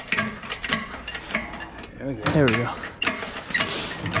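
Engine hoist and its lifting chain clicking and clanking at a quick, even rhythm, about three clicks a second, as the hoist is worked to lift an engine. A louder wavering, pitched sound comes about halfway through.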